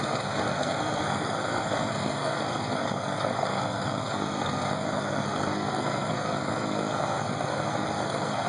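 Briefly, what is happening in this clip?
Lycoming R-680 nine-cylinder radial aircraft engine running steadily on a test stand, turning its propeller.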